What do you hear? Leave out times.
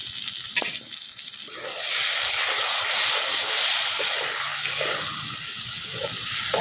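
Onion-tomato masala sizzling in a metal kadai while a flat spatula stirs it, with many short repeated scrapes over a steady sizzle.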